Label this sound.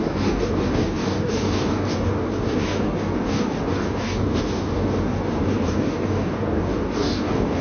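paintbrush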